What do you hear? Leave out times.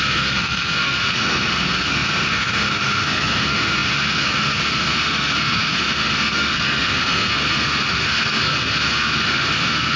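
Motorcycle engine pulling under acceleration with heavy wind rush over the microphone.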